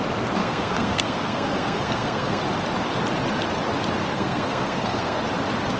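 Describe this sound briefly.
Steady rush of river water spilling over a low weir and running over rocks.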